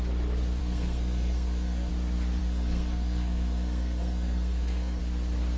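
Steady low electrical mains hum with a faint hiss, and one short click near the end.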